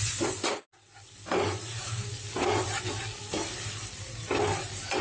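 A wooden spatula stirs and scrapes gram flour (besan) around a non-stick kadhai of hot ghee, giving irregular scraping strokes about once a second over a light sizzle. The sound drops out briefly just before a second in.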